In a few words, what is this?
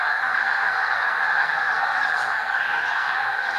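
goose flock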